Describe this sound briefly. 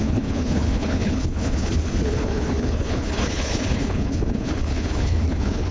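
Diesel freight train passing close by.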